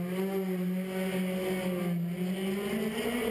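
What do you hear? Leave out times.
Mercedes DTM race car's 4-litre V8 engine held at steady raised revs.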